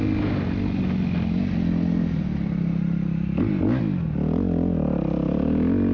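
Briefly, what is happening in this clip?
Suzuki RM-Z250 dirt bike's four-stroke single-cylinder engine running under riding load, its pitch rising and falling again and again as the throttle is opened and closed, with a few short knocks or clatters along the way.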